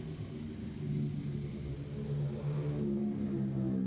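Car and motorbike engines in slow traffic close by, running steadily, with an engine note rising about three seconds in as a car pulls past.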